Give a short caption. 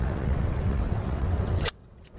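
Outdoor ambience by empty railroad track: a steady low rumble with small birds chirping in short groups of three or four notes. No train is passing.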